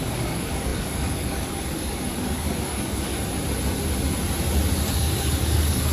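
Steady low hum and rumble of a parked airliner's running systems, heard from the jet bridge. It grows louder as the cabin door is reached.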